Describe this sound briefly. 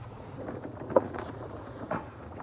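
Pop-top camper roof rising on its four gas struts, its canvas walls unfolding: scattered light clicks and knocks.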